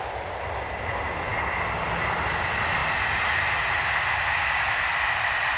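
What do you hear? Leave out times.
Passenger train of Corail coaches passing at speed.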